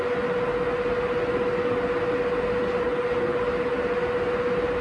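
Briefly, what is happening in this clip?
Mini-ITX gaming PC under a full-load stress test: steady fan noise from its cooling fans and flex power supply, with a steady mid-pitched whine on top.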